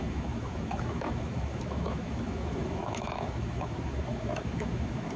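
Ping pong ball rolling through a tilted cardboard maze, tapping lightly against the cardboard walls in scattered faint ticks, with a short rattle about two and a half seconds in.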